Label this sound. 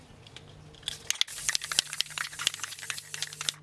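spray paint can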